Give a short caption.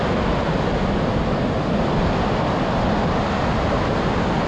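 Steady wash of ocean surf breaking along a sandy beach, mixed with wind rushing over the microphone.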